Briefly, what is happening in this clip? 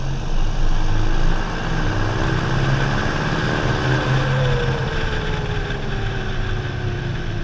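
John Deere 6430 Premium tractor's four-cylinder turbo diesel engine running on the road.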